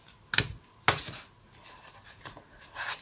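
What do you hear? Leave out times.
Cardstock and paper being handled and pressed down on a cutting mat: about five sharp taps and clicks.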